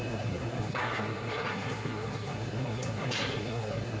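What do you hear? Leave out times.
Steady low drone and hum of a ship's machinery heard on deck.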